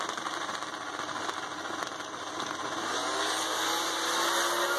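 Drag race car engines at wide-open throttle, their pitch rising as the cars accelerate down the strip and the sound growing louder from about three seconds in.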